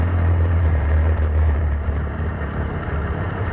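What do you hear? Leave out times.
Lifan single-cylinder four-stroke kart engine running at low, steady revs as the kart cruises off the track after the finish.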